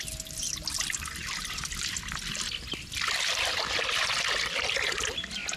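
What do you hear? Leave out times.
Water pouring and trickling.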